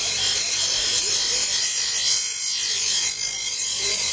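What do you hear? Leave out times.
Steel knife blade being ground against a spinning abrasive wheel on a bench grinder: a loud, steady high hiss of steel on the wheel over the motor's hum.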